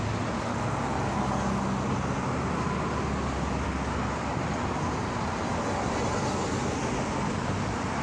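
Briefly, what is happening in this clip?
Steady urban road traffic: cars and a truck passing on a bridge and nearby roads, a continuous rush of tyres and engines with no single car standing out.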